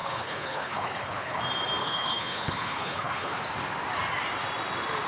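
Echoing din of a big hall full of volleyball courts: volleyballs being hit and bouncing, a crowd talking, and a brief shrill tone about two seconds in.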